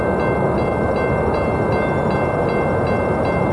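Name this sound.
crossing bell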